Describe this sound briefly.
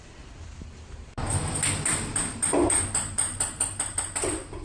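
A ping pong ball bouncing on a hard floor.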